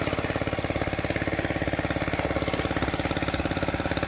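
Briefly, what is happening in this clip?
A small engine running steadily at a constant speed, a continuous hum with several steady tones.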